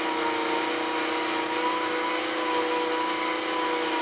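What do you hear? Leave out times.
Dual-action (DA) sander running steadily while sanding an edge of the model jet's fuselage.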